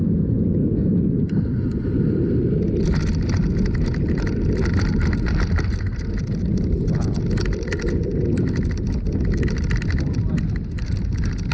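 Bicycle clattering and rattling over the planks of a wooden bridge, very noisy and bumpy: from about two and a half seconds in, a fast, uneven run of knocks over a steady low rumble.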